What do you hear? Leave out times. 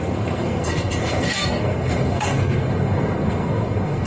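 A few light clinks and knocks, about three, as roasted meat and bones are pulled apart and knock against a large aluminium basin, over a steady low hum.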